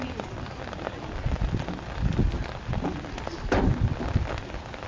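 Uneven rumbling, crackling outdoor noise with one sharp crack about three and a half seconds in.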